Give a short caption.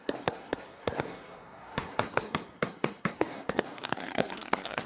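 Krudtkongen Partybox 3 consumer fireworks battery firing.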